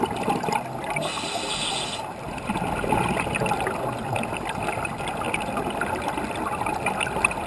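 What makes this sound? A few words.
scuba bubbles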